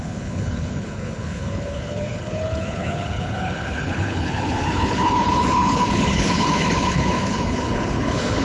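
Newag Impuls 36WEa electric multiple unit pulling away, its traction motor whine rising in pitch as it gathers speed and then levelling off, over a low rumble of wheels that grows louder. A couple of wheel thumps on the rails near the end.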